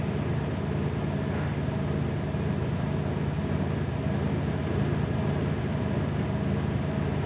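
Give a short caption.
ED4M electric multiple unit running along the line: a steady hum with constant tones over wheel and track noise.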